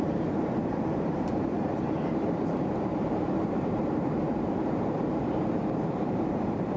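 Steady cabin noise of a Boeing 737-500 airliner in flight: the even rush of its engines and the airflow over the fuselage, unchanging in level.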